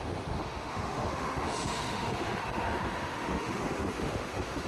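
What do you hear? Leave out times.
Heavy ocean surf breaking and churning against a stone sea wall, with strong wind buffeting the microphone in gusts.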